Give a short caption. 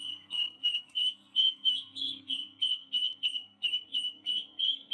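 Chicks peeping.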